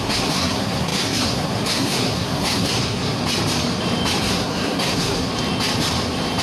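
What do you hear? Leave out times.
Plastic bag cold-cutting machine running, its cutter clacking in a rapid, even rhythm.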